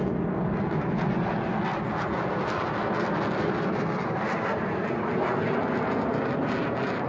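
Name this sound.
jet aircraft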